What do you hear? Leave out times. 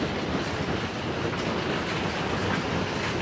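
Hail pounding on the roof and walls, heard from inside the house: a loud, steady roar of countless small impacts.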